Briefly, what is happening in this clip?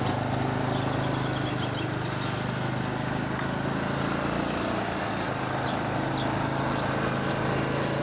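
Utility quad bike (ATV) engine running as the quad rides about.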